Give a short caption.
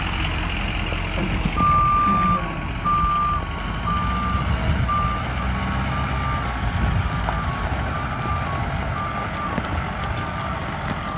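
Ford F-450 Super Duty bucket truck's engine running as the truck is driven.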